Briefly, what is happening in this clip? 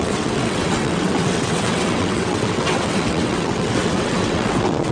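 Loaded ethanol tank cars of a freight train rolling past: a steady rumble and rush of steel wheels on rail, with a few louder irregular knocks.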